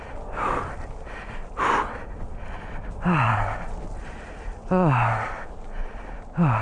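A man breathing hard, out of breath from exertion: two sharp breaths, then three drawn-out sighing exhales that fall in pitch, about one and a half seconds apart.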